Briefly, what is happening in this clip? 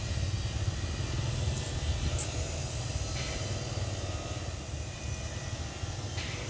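Steady low rumble of outdoor street traffic.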